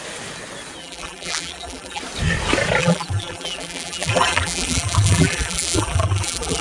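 Lion growling in low rumbling bursts while feeding on a carcass, starting about two seconds in and recurring several times.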